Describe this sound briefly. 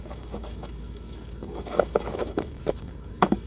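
Scattered light knocks and clicks from someone moving about and handling things close to the phone.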